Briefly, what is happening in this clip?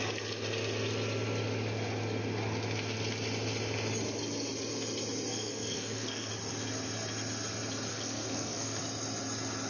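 Vacuum excavation truck running steadily, its engine and blower droning while air and soil rush up the suction tube lowered into the trench.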